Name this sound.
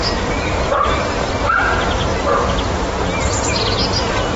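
animal calls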